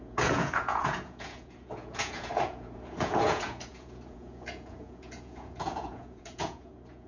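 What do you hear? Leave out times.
Cockatoo knocking and flinging toys and objects about on a tile floor: an irregular run of clatters, knocks and scrapes, some with a short metallic ring.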